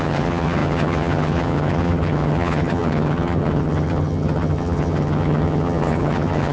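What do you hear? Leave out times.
Loud, steady wind buffeting the microphone of a camera on a moving motorcycle, with the motorcycle's engine running underneath.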